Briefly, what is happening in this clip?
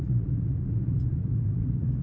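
Steady cabin noise inside an Airbus A330-300 airliner on approach: a constant low rumble of the engines and rushing airflow that holds level throughout.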